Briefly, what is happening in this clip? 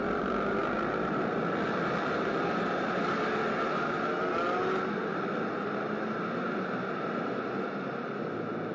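Loud street traffic: vehicle engines running with a steady hum, slowly fading away.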